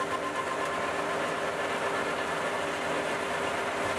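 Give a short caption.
Tractor engine and Valentini Skorpion mulcher rotor running under load, shredding brush.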